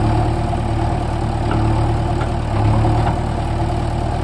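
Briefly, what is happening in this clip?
Four-cylinder diesel engine of a Mahindra 585 DI Power Plus tractor running at a steady speed, with a low, even hum that does not rise or fall.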